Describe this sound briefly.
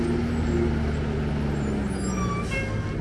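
Lorry diesel engines running at low speed.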